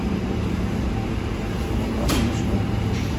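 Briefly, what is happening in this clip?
Steady low hum of a supermarket's refrigerated display cases and ventilation.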